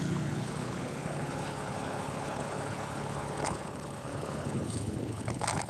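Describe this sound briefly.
Riding on a motorcycle.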